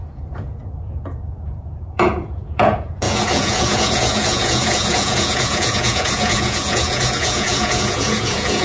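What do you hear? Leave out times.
A steel plane iron scrubbed back and forth on a flat abrasive sharpening surface.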